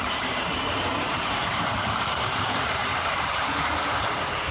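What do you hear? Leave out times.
Hornby model locomotive, an LNER B12 steam engine hauling Gresley coaches, running on model railway track: a steady whirr and rumble of its electric motor and wheels on the rails.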